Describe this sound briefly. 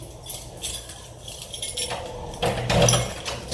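Kitchen clatter.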